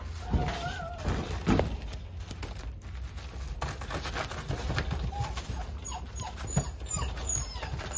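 Shiba Inu puppy moving about on artificial grass: light scuffs and taps of its paws, with a short rising whine about half a second in, over a steady low hum.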